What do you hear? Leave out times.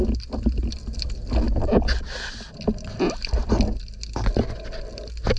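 Underwater sound picked up by a camera on a diver's speargun: water rushing and gurgling past the housing, with irregular knocks and clicks from the diver's movements and gear.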